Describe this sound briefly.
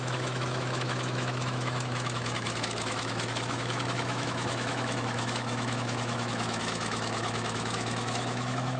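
Engine idling steadily at a low, even speed.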